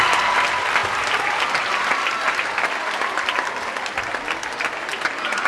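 A large theatre audience applauding a curtain call. The dense clapping thins out through the middle, so single claps stand out, then swells again near the end.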